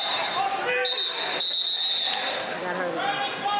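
Referee's whistle, three high blasts in the first half: the last is the longest. Voices of the gym crowd run underneath. The match is being stopped at its end.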